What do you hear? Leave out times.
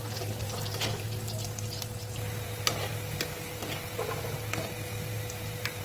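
Pakoras deep-frying in hot oil in a wok: a steady sizzle dotted with sharp crackles and pops, over a low steady hum.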